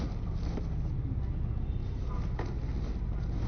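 Cardboard packing wrapped around a punching bag being pulled and torn off by hand: scattered crackles and scrapes, then one sharp, loud tear or thump near the end. A steady low rumble runs underneath.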